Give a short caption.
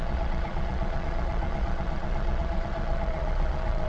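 Diesel engine idling steadily, with a few short sharp clanks over it.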